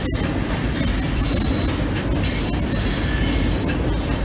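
Freight train of covered hopper cars rolling across a steel girder bridge overhead: a steady, loud rumble of wheels on the deck with a faint high-pitched wheel squeal.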